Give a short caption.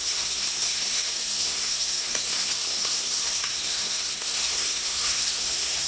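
Boneless chicken leg sizzling steadily in hot fat in a frying pan as its skin is seared to golden brown.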